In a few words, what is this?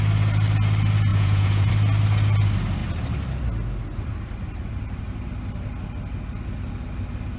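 diesel engine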